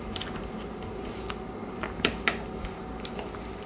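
Scattered small, sharp clicks and taps of fingertips and steel tweezers working on an opened smartphone's board and its flex cable connectors. The two sharpest clicks come a little past two seconds in.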